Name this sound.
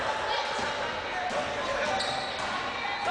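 basketball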